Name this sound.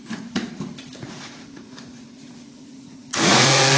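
blender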